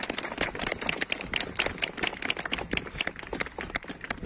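Crowd applauding, many hands clapping at once, dying away near the end.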